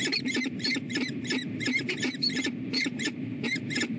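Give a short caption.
A pair of falcons calling together in the nest scrape.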